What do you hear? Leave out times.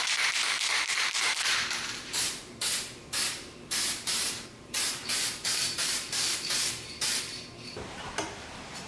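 Aerosol spray-paint can spraying paint.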